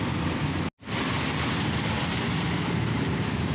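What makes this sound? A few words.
vehicle engine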